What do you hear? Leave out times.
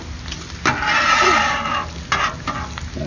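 Bacon sizzling on a steel flat-top griddle while a griddle scraper is pushed through the hot grease in strokes, scraping across the plate, with several sharp clicks of the scraper on the metal.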